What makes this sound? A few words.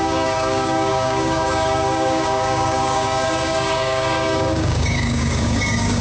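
train horn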